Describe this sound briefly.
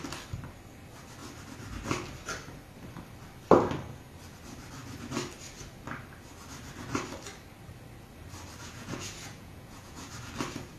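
Small knife cutting the peel off an orange on a wooden cutting board: faint rubbing and scraping, with scattered light knocks of the blade on the board.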